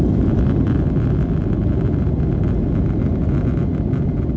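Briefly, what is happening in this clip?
Boeing 737-800's CFM56-7B turbofans heard from inside the cabin as the jet lines up and starts its takeoff roll.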